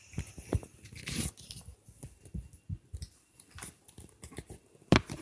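A run of irregular knocks and thumps in a small room, with a single sharp one loudest about five seconds in. The recorder takes them for upstairs neighbours stomping.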